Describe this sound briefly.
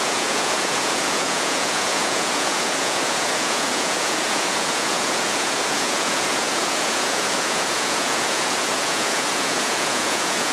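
Whitewater rapids of a mountain river rushing, a loud, steady roar of water that does not let up.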